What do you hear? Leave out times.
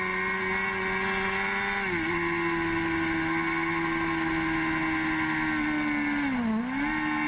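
Suzuki GSX-R750's inline-four engine at high revs on a circuit, heard through an on-board camera.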